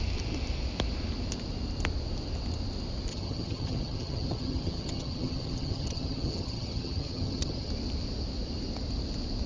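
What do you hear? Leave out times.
Steady high drone of insects.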